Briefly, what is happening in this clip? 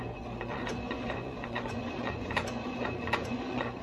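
Singer Tradition electric sewing machine running steadily at a straight stitch, its needle mechanism ticking regularly, as it sews a label onto an elastic band.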